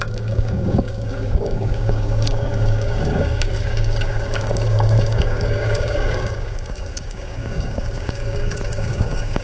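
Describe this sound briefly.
Underwater ambience picked up by a diver's camera during a spearfishing dive: a steady low rumble of moving water with many scattered small clicks and crackles.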